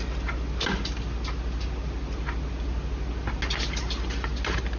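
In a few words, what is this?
kitchen utensils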